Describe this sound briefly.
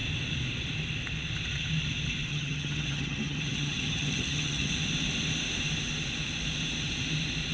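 Wind rushing over the camera of a skydiver under an open parachute canopy.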